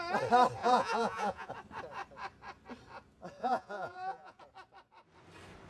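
A man laughing in rapid, wavering, high-pitched bursts, trailing off about one and a half seconds in, with another short burst around three and a half seconds in. A steady faint hiss takes over near the end.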